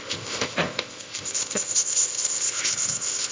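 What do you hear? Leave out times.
Marker pen scribbling rapidly back and forth on a paper pad, shading in a drawing.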